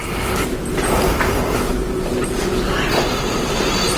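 Steady low electrical hum with room noise and no speech.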